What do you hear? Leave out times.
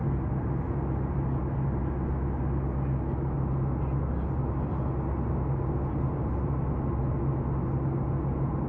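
Steady cabin drone of a Boeing 737 MAX 8 in flight, heard inside the cabin beside the wing: the CFM LEAP-1B engines' hum, a few steady low tones, over rushing airflow.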